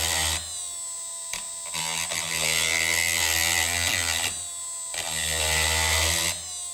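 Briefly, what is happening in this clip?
Milwaukee M12 brushless rotary tool running a carbide thread file at low speed against a rusted bolt's damaged threads to straighten them.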